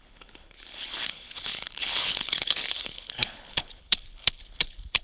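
Crunching and scraping on snow-covered river ice, then from past the middle a run of sharp, evenly spaced knocks on the ice, about three a second.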